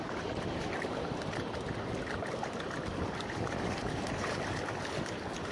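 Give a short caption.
Steady wash of shallow surf over sand, with wind on the microphone.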